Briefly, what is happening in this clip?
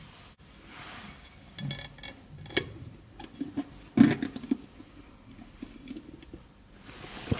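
Handling noises from a silicone bundt mould full of set jelly dessert being turned over onto a plate and worked loose: irregular knocks of mould and plate on the worktop with scraping and rubbing of the silicone in between.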